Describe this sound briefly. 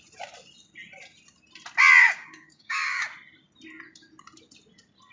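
A flock of house crows cawing.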